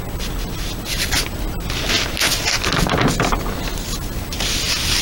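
Paper pages of an instruction booklet rustling as a page is turned: a burst of crisp rustles about one and a half seconds in, then a softer slide of paper near the end.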